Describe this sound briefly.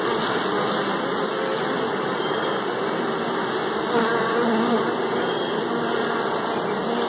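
Honeybee colony buzzing steadily around an opened hive as its frames are worked, with a steady high whine behind and a few brief knocks.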